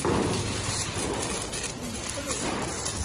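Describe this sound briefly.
Firecrackers going off.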